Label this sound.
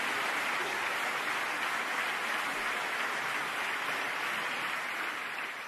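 applause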